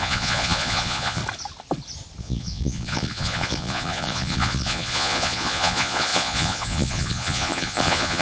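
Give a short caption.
A dog pawing and splashing water in a plastic clamshell paddling pool.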